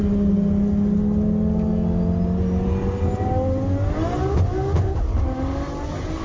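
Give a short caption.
Turbocharged 2.6-litre stroker RB25 straight-six in an R33 Skyline GTS-T pulling hard.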